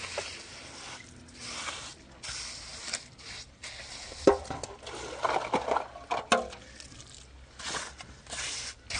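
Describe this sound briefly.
Irregular scraping and clicking of something being handled.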